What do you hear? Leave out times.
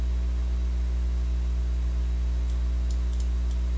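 Steady low electrical hum with a stack of overtones, from the microphone's recording chain.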